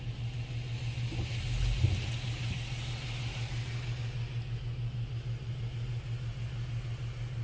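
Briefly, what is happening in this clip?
Belanger Saber SL1 touchless car wash working over a car, heard from inside the car: a steady low hum throughout.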